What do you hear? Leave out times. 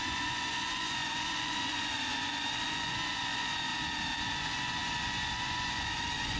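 An FPV quadcopter's brushless motors whine at a fairly steady pitch, wavering slightly.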